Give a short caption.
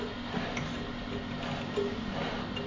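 Photographic enlarger humming faintly and steadily with its lamp on.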